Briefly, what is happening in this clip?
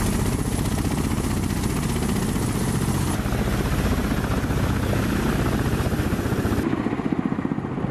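Ka-52 attack helicopter running, its coaxial rotors and turbine engines sounding.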